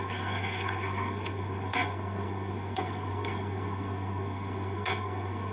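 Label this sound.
cooking pot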